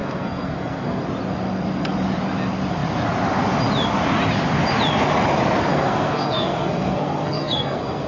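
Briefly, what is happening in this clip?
Outdoor street noise with a steady low hum.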